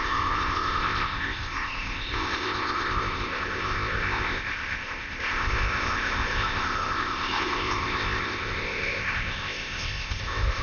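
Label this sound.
go-kart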